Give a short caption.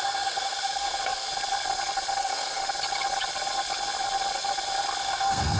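Thalipeeth frying in oil on a hot tawa, sizzling faintly and steadily.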